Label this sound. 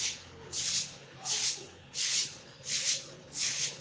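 rubbing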